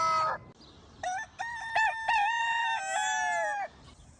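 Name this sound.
rooster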